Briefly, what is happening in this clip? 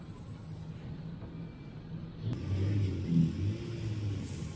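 Pickup truck engine revving repeatedly under load while pulling a stuck truck out of mud, its pitch rising and falling.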